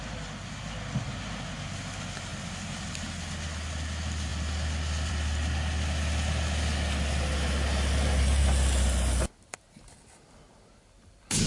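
A vehicle engine runs steadily and grows louder, then cuts off abruptly about nine seconds in. Near the end comes a single loud, sharp report, a hunting rifle shot at a roe buck.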